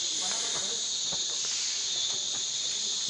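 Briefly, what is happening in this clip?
Steady, high-pitched chorus of insects, with faint scuffs and knocks of footsteps on rock underneath.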